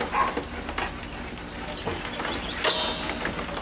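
Mangrove crabs' shells and legs scratching and clicking against a plastic tub as they are handled and scramble about, with one loud sharp clack about three seconds in.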